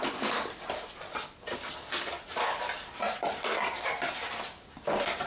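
Small cardboard box being opened by hand: irregular rustling and scraping of the card flaps, with a sharper snap of card about five seconds in.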